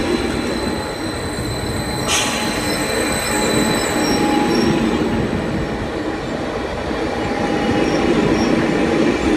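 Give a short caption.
ODEG Stadler KISS double-deck electric multiple unit pulling out and rolling slowly past: a steady running rumble with a whine of several steady tones from its drive.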